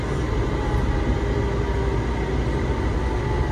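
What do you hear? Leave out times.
Cabin sound of an electric light-rail tram running: a steady low rumble with thin electric whining tones, one of which glides down in pitch, and a few short clicks.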